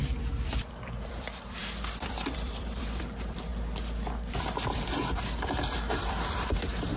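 Scattered light clicks, taps and scrapes of small objects being handled and moved about inside a car, over a low steady hum that cuts off about half a second in.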